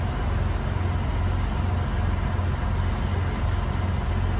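Tour boat's engine running with a steady low drone, under a constant hiss.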